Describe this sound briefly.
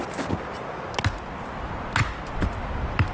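Small axe splitting a log into kindling on a wooden chopping block: about seven sharp, irregularly spaced chops, with lighter knocks and clatter of split pieces between them.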